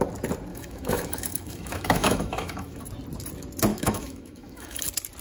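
A door being unlocked with a bunch of keys and pushed open: several separate clicks and knocks, with keys jingling.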